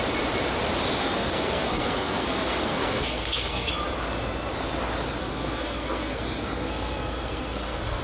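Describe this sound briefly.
Outdoor ambience in eucalypt bush.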